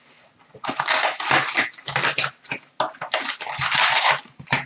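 Hands opening a trading card box and tearing open a card pack: irregular rustling and crinkling of the paper wrapper and cardboard, starting about a second in.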